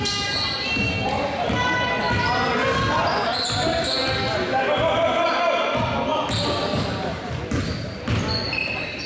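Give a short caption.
A basketball bouncing on a gym floor during play, with players and spectators talking and calling out. It echoes around a large gym.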